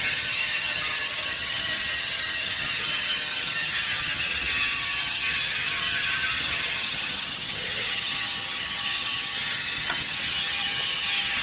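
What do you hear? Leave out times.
Aerosol can of spray-on trim adhesive hissing steadily as it is sprayed.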